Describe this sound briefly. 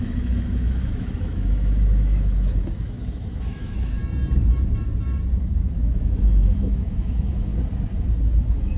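Steady road and engine rumble inside a car cabin in heavy traffic.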